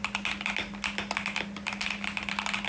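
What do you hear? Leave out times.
Fast, continuous typing on an Akko ACR64 mechanical keyboard, a dense run of key clacks. The sound alternates between Akko Custom Silver and Dareu Blue Sky V2 switches. A steady low hum runs underneath.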